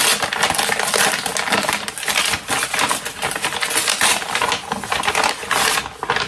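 Parcel packaging being opened by hand: a dense run of crackles and rustles as the wrapping is handled and torn.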